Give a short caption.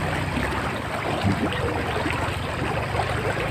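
Fast, swollen floodwater in a drain rushing steadily after heavy rain.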